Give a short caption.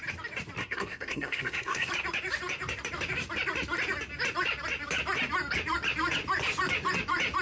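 Jack Russell terrier tugging and biting at a small baby toy in play.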